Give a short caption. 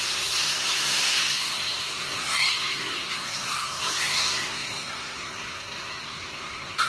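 Steady shop hum.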